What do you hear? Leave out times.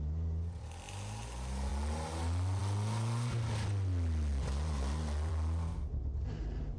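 A 1991 Jeep Wrangler driven through its manual gears: the engine note rises and drops several times as it shifts.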